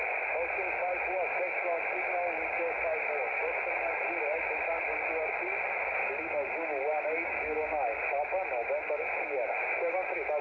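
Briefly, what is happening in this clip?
Single-sideband voice received on the 17-metre band through a Xiegu X5105 transceiver's speaker: a narrow, muffled voice over steady hiss.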